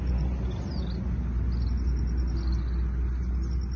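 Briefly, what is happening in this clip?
Open-pasture ambience: a steady low rumble of wind on the microphone.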